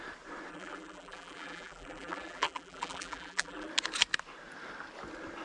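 Someone moving through shallow swamp water and tall marsh grass: continuous sloshing and rustling, with a cluster of sharp crackles and splashes about two and a half to four and a half seconds in.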